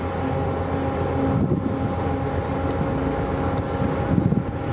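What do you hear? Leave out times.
Diesel locomotive hauling a freight train of open wagons, its engine running with a steady hum that grows louder as it approaches and passes close by.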